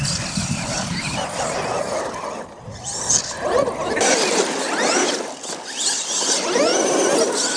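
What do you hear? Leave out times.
Radio-controlled monster trucks driving on dirt: the motors and drivetrains whine, rising and falling in pitch as the trucks speed up and slow down, over the scuff of tyres in loose dirt.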